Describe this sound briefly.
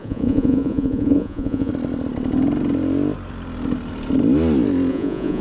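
Dirt bike engine revving up and down again and again as it is ridden along a trail, the pitch climbing and falling with throttle and gear changes.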